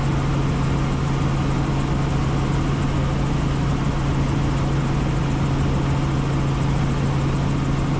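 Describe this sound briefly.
Helicopter in steady flight: a loud, even drone of engine and rotor with a strong constant low hum.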